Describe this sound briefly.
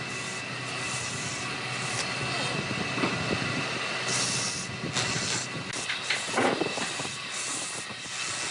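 Power tools working hardwood: an abrasive rubbing hiss over a steady motor whine, with scattered knocks.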